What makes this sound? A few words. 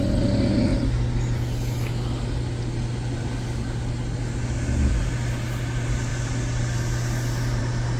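snoring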